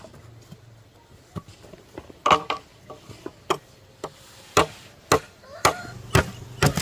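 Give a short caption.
Repeated chopping.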